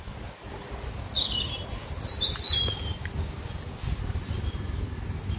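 A small bird chirping: a few short, high chirps between one and three seconds in, the later ones falling in pitch, over a low uneven rumble.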